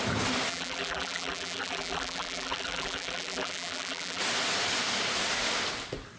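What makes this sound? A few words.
pouring water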